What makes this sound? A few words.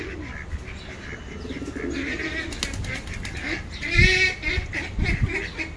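duck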